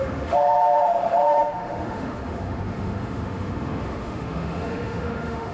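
Steam locomotive's chime whistle, several tones sounding together, blown about half a second in as a longer blast followed quickly by a short one.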